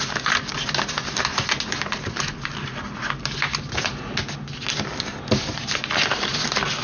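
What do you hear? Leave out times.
A sheet of origami paper being folded and creased by hand, rustling, with many sharp little crackles as the folds are pressed flat.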